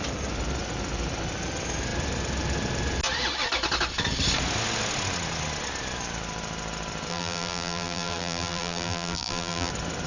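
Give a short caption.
Small electric motor of a homemade toy tractor whining as it runs.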